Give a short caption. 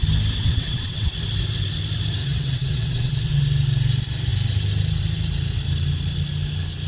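A small engine idling steadily, a low even hum, with a steady high-pitched buzz running above it.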